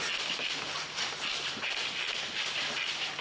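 Boxers' short, sharp hissing exhalations as they throw punches while shadow boxing, about three a second in an uneven rhythm.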